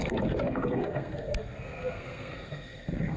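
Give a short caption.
Scuba regulator exhaust bubbles, heard underwater.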